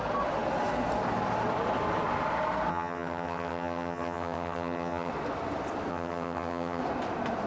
Орджоникидзе ул., Москва, Россия - Ordzhonikidze street
Ordzhonikidze street. At the entrance to the Red and white store. You can hear the wind blowing, people talking, a tram goes, cars go, then a car starts, a truck goes, a motorcycle and other street noises. Day. Clearly. Without precipitation.
Москва, Центральный федеральный округ, Россия, 16 May 2020, 14:20